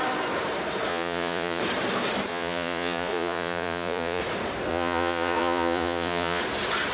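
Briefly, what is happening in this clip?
Freight cars rolling past close by with steady wheel clatter and rumble.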